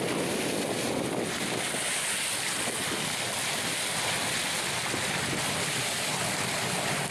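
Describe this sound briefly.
Steady rush of water along the bow of a moving boat, with wind buffeting the microphone.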